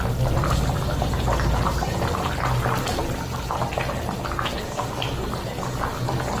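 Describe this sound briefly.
Thick chicken curry gravy boiling in an open pot: a continuous stream of small bubbling pops and plops over a steady low hum.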